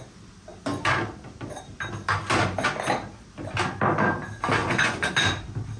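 Small terracotta clay bowls clinking and knocking against each other and the tray as they are unstacked and set down one by one. The knocks come in an irregular run of sharp strikes.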